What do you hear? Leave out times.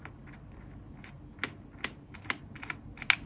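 Scattered small clicks and taps from the captive screws of an HP EliteBook 835 G7's aluminium bottom cover being undone.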